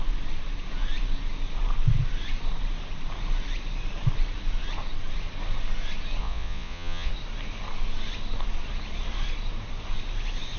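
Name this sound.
footsteps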